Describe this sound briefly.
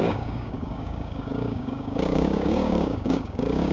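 Dirt bike engine heard from the rider's helmet camera, revving hard and easing off again and again as the bike is ridden over rough, muddy ground. Short knocks and clatter sound throughout as the bike hits bumps and ruts.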